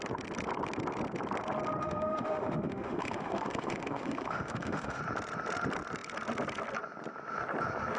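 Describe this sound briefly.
Ride noise from an electric mountain bike ploughing through snow on plus-size tyres: the bike rattles and knocks over the trail under wind on the microphone.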